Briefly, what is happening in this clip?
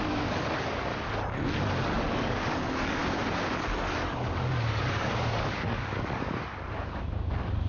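Dirt bike engine under way, revving up and down as the throttle opens and closes, heard from the rider's helmet.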